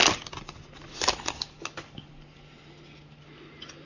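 Foil wrapper of a 2021 Panini Diamond Kings card pack crinkling as it is torn open, loudest right at the start. A few faint rustles and ticks follow about a second in as the cards are handled.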